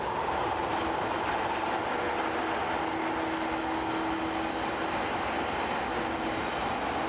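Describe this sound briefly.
Train running on track, a steady rumble with rail noise.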